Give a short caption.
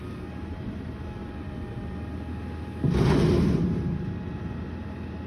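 Natural-gas McNeilus front-loader garbage truck running, its engine revving with rising whines as the hydraulic forks lift a dumpster over the cab. Sharp metal knocks come as the container is dumped and shaken at the top.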